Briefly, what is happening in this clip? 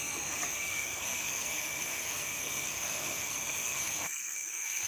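Band sawmill machinery running.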